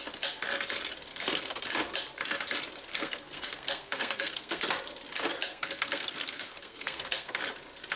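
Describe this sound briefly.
Bicycle drivetrain of a 3x8 hybrid in a repair stand, clicking and ticking rapidly and unevenly as the cranks are turned by hand and the rear trigger shifter is worked through the gears. The shifter has just been freed from gummed-up grease.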